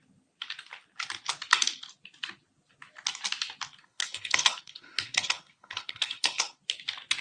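Computer keyboard being typed on: a run of quick, irregular keystrokes beginning about half a second in, with a brief pause near two and a half seconds in.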